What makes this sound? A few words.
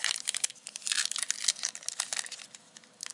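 card pack wrapper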